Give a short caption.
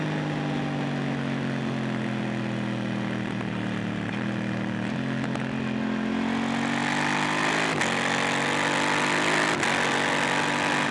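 KTM 890 Duke R's parallel-twin engine through an Arrow Pro Race silencer, ridden hard.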